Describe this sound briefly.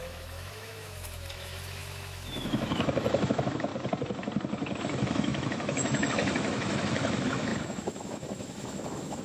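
Boeing CH-47 Chinook tandem-rotor helicopters: fast rotor chop with the twin turboshaft engines running, as the helicopters hover in and set down.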